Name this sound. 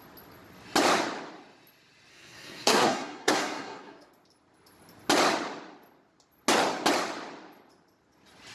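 gunshot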